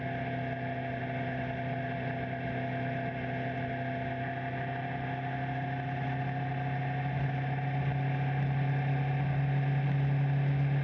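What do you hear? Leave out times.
Suzuki Hayabusa's inline-four engine running at road speed, with wind rushing over the camera.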